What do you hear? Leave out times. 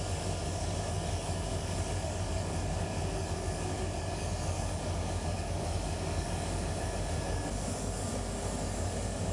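Diesel locomotives (CSX GP40-2s) running, a steady loud low engine rumble.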